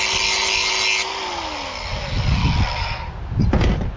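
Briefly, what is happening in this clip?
Electric grinder running at a steady pitch as it takes a little metal off the heavy side of a lawn mower blade to balance it.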